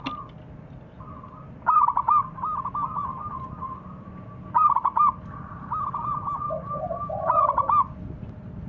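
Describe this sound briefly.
Zebra dove (perkutut) singing its rapid staccato coo: phrase after phrase of quick stuttering notes.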